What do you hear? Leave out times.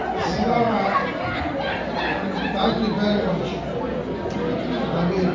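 Many people talking at once in a large hall: steady, overlapping crowd chatter with no single clear voice.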